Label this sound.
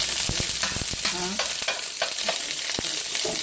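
frying food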